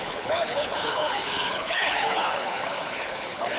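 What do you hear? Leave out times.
Shouting voices calling out over the background hum of a busy sports hall during a kickboxing bout.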